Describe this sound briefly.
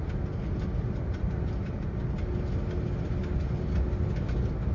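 Cab noise of a ChS4 electric locomotive under way.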